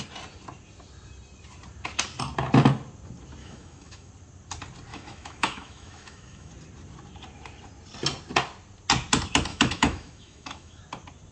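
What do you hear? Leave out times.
Irregular metallic clicks and clanks of hand tools working the clamps and terminals of a car battery.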